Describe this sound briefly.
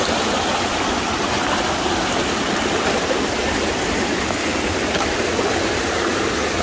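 A mountain stream running steadily over stones, an even rushing of water, with a few faint light ticks over it.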